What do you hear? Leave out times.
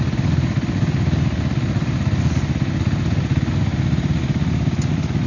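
A steady, low engine drone, as of an engine idling, with a few faint clicks over it.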